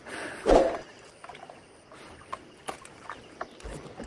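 Small splashes and knocks around a wooden canoe as a fishing net is handled over the side, with one louder thump a little under a second in and scattered light knocks after it.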